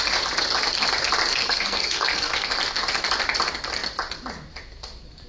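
Audience applauding, a patter of many hands clapping that dies away about three-quarters of the way through.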